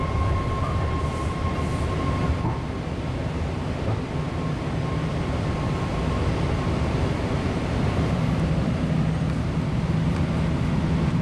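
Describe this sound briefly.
Inside a moving BART Fleet of the Future train car: a loud, steady rumble and roar of the wheels on the rails.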